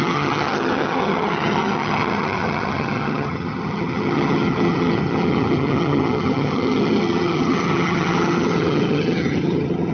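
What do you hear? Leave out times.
Heavy diesel trucks passing one after another, their engines pulling with pitch rising and falling as they change gear.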